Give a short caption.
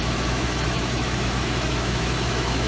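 HydroMassage water-jet massage bed running: a steady whirring rush from its pump and jets, with a constant low hum underneath.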